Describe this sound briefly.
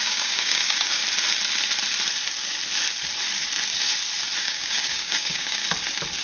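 Sliced onion and bacon sizzling in olive oil in a frying pan, stirred with a wooden spoon that clicks and scrapes against the pan.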